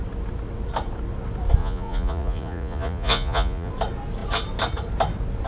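A wrench clicking against metal as a nut on an air compressor's pressure regulator fitting is worked loose, about a dozen sharp, uneven clicks.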